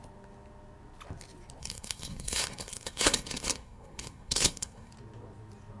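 Wrapper of a hockey card pack being torn open and crinkled by hand. A run of crackling starts about one and a half seconds in, with the sharpest rips about halfway through and again about a second later.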